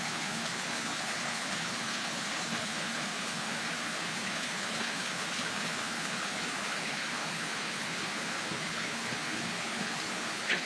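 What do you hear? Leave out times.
Steady splashing hiss of a floating pond fountain's spray falling back onto the water.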